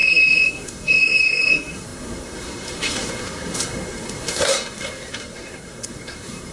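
Multimeter continuity beeper sounding twice, two steady high-pitched beeps each well under a second long, as the meter is set to audible continuity testing. A few faint handling clicks follow, and one sharp click about four and a half seconds in.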